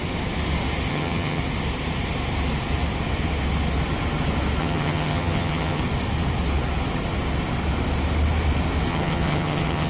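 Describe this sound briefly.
Aircraft taxiing: loud, steady engine noise with a thin high whine.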